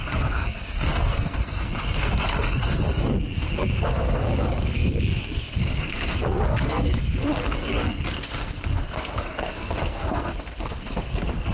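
Mountain bike riding fast down a dirt and rock trail, heard from a camera mounted on the rider: constant wind rumble on the microphone, tyres on dirt and rock, and many short knocks and rattles from the bike over bumps.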